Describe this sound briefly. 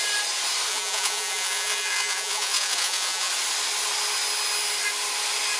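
Flexible-shaft rotary carving tool running at a steady high whine while its bit grinds into the wood of a carving.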